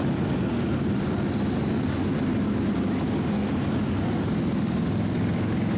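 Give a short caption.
Steady, loud drone of many large touring motorcycle engines running past in a long procession.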